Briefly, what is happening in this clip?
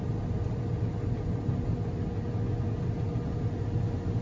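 Combine running steadily at work, heard from inside the cab, while its unloading auger pours soybeans into a gravity wagon: a constant low mechanical drone with a steady hum.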